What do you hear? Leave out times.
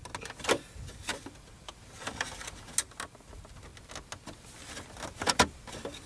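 Plastic steering-column trim on a 1996 Chevrolet Suburban being pulled and worked loose by hand: irregular clicks, creaks and knocks, with a few dull thumps.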